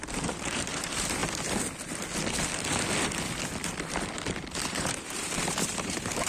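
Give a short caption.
Plastic sheeting crinkling and rustling close to the microphone as a person crawls under it and settles in, a continuous crackle that swells and eases with the movement.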